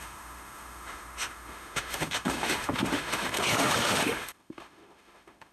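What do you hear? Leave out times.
Plastic bottles and containers knocking against a wooden workbench as they are handled and set down, a few sharp knocks.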